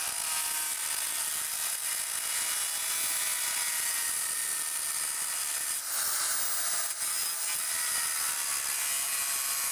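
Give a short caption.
Electric angle grinder with an abrasive disc cutting through a rusted steel head bolt on a cast-iron cylinder head, a loud steady grinding whine.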